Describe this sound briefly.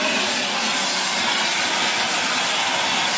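Two flux-cored welding arcs burning at once as a steel repair sleeve is welded onto a pipeline: a steady, loud hiss.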